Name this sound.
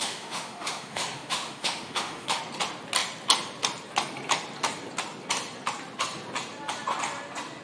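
horse hooves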